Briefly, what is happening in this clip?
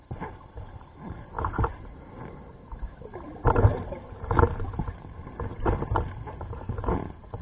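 Scuba diver breathing through a regulator underwater, heard through a camera housing as muffled, irregular bursts of exhaled bubbles over a low rumble.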